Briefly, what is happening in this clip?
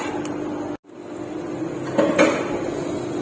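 Beef, yogurt and spice masala sizzling as it fries in an aluminium pressure-cooker pot, stirred with a wooden spoon, over a steady low hum.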